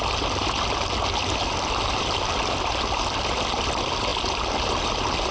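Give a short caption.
A small brook pouring over a low step through dead grass, its water splashing and babbling steadily, heard close up.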